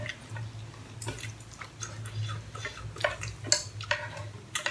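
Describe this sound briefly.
Wooden chopsticks and a spoon clicking and scraping against a saucepan of pasta, in scattered, irregular taps, over a steady low hum.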